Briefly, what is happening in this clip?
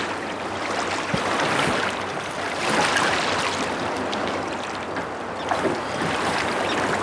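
Shallow seawater lapping and swishing softly around hands and legs as a sea bass is held in the water and released, rising and falling in gentle swells.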